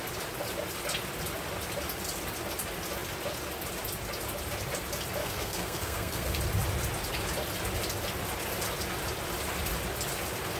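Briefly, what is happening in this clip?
Heavy rain falling steadily.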